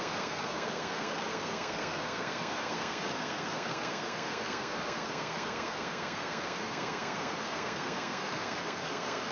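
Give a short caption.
Heavy rain falling steadily on leafy ground plants and bare soil, a continuous even hiss with no breaks.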